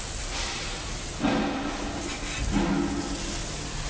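Garden hose spray nozzle jetting water onto a car's alloy wheel, tyre and wheel well, a steady hiss of spray rinsing off the soap. A low hum comes in about one and a half seconds in and fades before the end.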